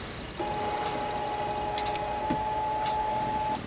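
Fusion splicer's fiber-positioning motors running with a steady whine of several tones for about three seconds, starting about half a second in, as the two cleaved fibers are driven toward each other for the arc calibration. A few faint ticks go with it.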